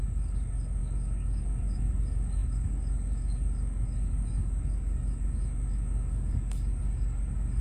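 Summer field ambience: a steady high insect trill with faint regular cricket chirps about twice a second, over a steady low rumble.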